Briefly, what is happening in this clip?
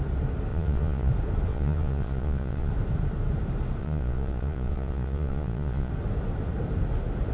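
Steady low rumble of a sleeper train's passenger coach under way, heard inside the car: the running noise of the wheels and bogies on the rails.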